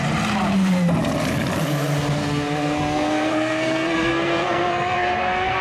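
Glickenhaus SCG 007 LMH race car's 3.5-litre twin-turbo V8 passing and pulling away at full throttle. The note falls as it goes by, changes sharply about half a second in, then holds a steady, slowly rising pitch as it accelerates away.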